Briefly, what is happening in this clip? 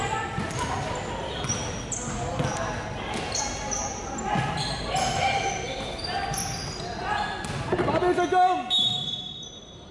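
Basketball game on a hardwood court in a large echoing sports hall: the ball bouncing, sneakers squeaking in short high chirps, and players calling out to each other.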